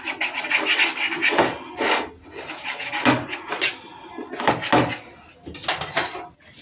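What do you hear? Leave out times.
Kitchen knife cutting a semolina pancake on a ceramic plate: the blade taps and saws, with a stretch of steady scraping across the plate.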